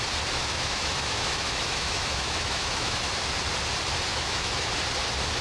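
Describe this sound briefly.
Steady rush of flowing stream water.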